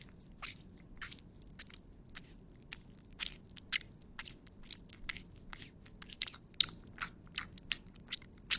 Sound effects > Human sounds and actions
squish comp 09 25
Simple squish sounds. There are 6 clips within this compilation; timestamps are as follows #0:00 -0:24 : Set 1, drier squish, longer runtime #0:26 -0:40 : Set 2, slower, medium pace, longer squishes #0:44 -1:19 : Set 3, longer deep squish, slower at first, gradually increases in speed #1:24 -1:30 : Set 4, rapid, quick squishes but very short runtime (my wrists began hurting) #1:34 -1:52 : Set 5, slower deep squish to begin, medium pace #1:54 -end : Set 6, slower squishes, gradually began speeding up, longerish ** All sounds heard here were recorded by using Tomatoes, water, papertowel, and a piece of rubber (yes it was messy, no I do not like how squished tomato feels between my fingers)